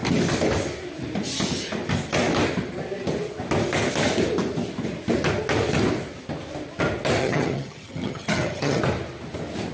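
Punches and kicks landing on focus mitts and a padded kick shield: a string of sharp smacks at an irregular pace.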